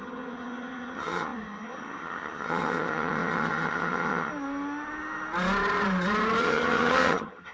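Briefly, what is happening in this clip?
RC speedboat's motor heard from on board, its pitch rising and falling with the throttle.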